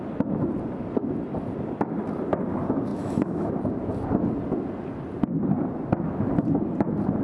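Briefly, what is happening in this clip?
Aerial fireworks shells bursting one after another: overlapping booms blurring into a steady rumble, with frequent sharp cracks throughout.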